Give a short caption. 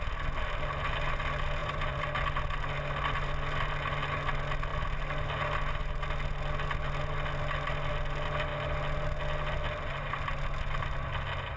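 Simca 1000 rally car's rear-mounted four-cylinder engine running hard at speed, its note holding fairly steady with only small rises and falls, under a dense rush of road and wind noise.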